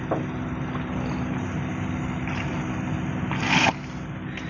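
Steady low engine hum from the refuelling of a moored wooden fishing boat, a bit noisy. About three and a half seconds in, a short, loud rushing hiss rises over it and stops suddenly.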